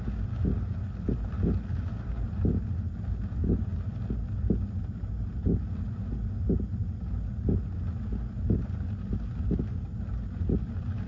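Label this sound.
wind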